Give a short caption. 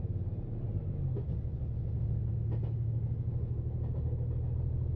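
KiHa 187 series diesel railcar running at speed: a steady low diesel engine drone whose note shifts a few times, with the wheels clicking sharply over rail joints.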